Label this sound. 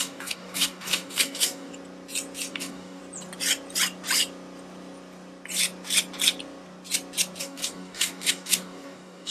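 sanding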